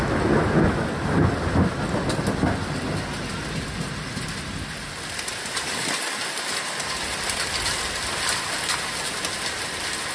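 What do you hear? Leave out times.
Heavy rain falling steadily, with single drops tapping close by, and two rolls of thunder.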